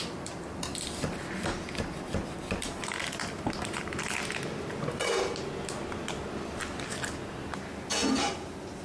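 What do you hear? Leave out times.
Baking parchment crinkling and rustling as it is handled around a baked cobbler, with scattered small clicks.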